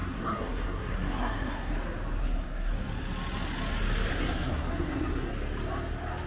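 Night street traffic: a steady low rumble of engines and tyres, swelling a little past the middle as a van drives past close by.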